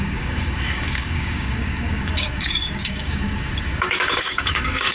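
Metal tools and bolts clinking on the cylinder head of a truck's air brake compressor as it is being unbolted and opened. There are a few scattered clinks, then a quick flurry of clinks about four seconds in and another just before the end, over a steady low hum.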